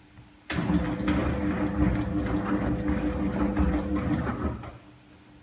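Zoppas Perfecta P5 front-loading washing machine turning its drum during the wash: the motor starts with a click about half a second in, runs with a steady pulsing hum and the churning of the wet laundry for about four seconds, then stops suddenly.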